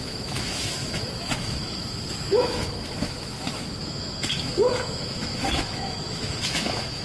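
A steady high-pitched drone of insects, with two short rising animal calls and two sharp knocks about four and five and a half seconds in, the second the loudest, as heavy jackfruits are lowered onto the ground.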